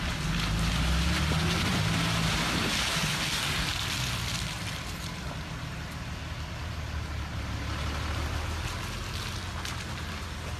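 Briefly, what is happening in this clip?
Car running with a steady low rumble.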